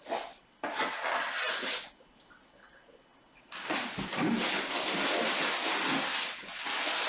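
Light clicks and rustles of a small gift box being handled, then, from about three and a half seconds in, steady rustling of paper wrapping and packing as a wrapped item is pulled out of a cardboard box.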